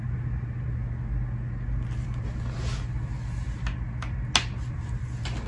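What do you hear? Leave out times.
A steady low hum of room noise.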